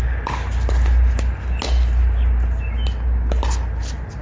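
Pickleball paddles striking a plastic pickleball during a rally: several sharp hollow pocks at uneven intervals, over a steady low rumble.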